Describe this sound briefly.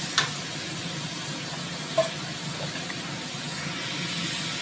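Cabbage and carrots sizzling in a hot steel wok just after a splash of water, stirred and tossed with a wooden spatula. The sizzle swells in waves as the vegetables are turned, with a few sharp knocks of the spatula against the pan, over a steady low hum.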